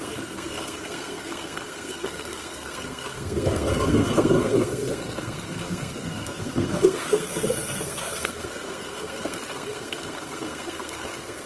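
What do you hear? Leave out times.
Scuba divers breathing through their regulators underwater.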